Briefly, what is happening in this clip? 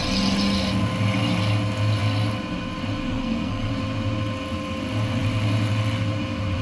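Demolition derby car's engine heard from inside the stripped cabin, revving up and easing off again and again, with a thin steady whine running over it.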